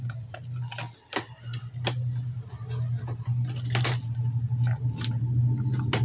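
Plastic clicks and taps as a replacement keyboard is pressed down and seated into an HP Compaq Presario V6000 laptop's frame, with a brief scraping rustle about four seconds in. A steady low hum runs underneath.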